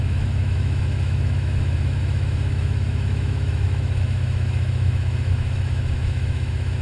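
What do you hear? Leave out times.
Tow boat's engine running steadily at speed, a low drone, with the even hiss of its churning wake.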